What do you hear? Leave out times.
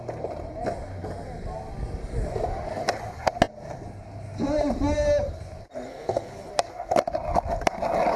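Skateboard wheels rolling on concrete, broken by many sharp clacks of the board popping and landing as tricks are done on ledges and banks.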